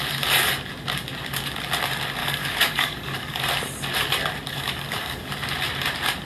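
Paper wrapping rustling and crinkling in irregular bursts as a bundle of clothing is unwrapped by hand.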